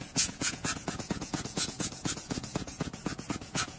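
A small hand tool scratching rapidly along the inside edge of an opened iPhone 12 Pro, in quick short strokes of about six a second.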